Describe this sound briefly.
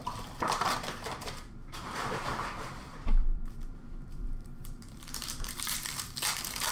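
Foil trading-card packs crinkling and tearing as they are opened by hand. The rustling comes in repeated bursts, with a few sharp knocks in between.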